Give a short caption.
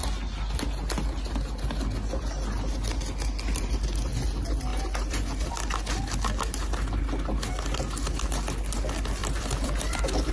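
Guinea pig chewing a green leaf and hay: a rapid, fine crunching of small clicks with no pauses.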